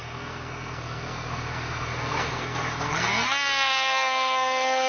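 Snowmobile engine running at low revs, then about three seconds in it revs up quickly and holds a steady high-pitched whine under acceleration. The sound cuts off suddenly at the end.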